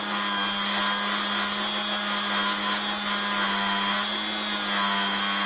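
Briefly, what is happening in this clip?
Bench-mounted rotary tool running at low speed with a felt polishing bob, buffing a stainless steel watch bracelet with polishing compound. A steady motor whine whose pitch dips and recovers a few times.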